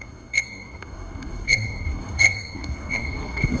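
Chalk squeaking on a blackboard as a number is written: about five short, high squeaks at the same pitch, one with each stroke of the digits.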